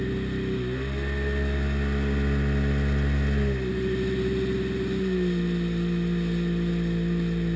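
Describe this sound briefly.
Sea Ray Sea Rayder jet boat's two-stroke engine running under way. Its pitch drops and climbs again several times as the throttle is eased off and opened back up.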